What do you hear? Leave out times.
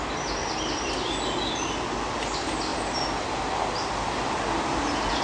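European robins singing.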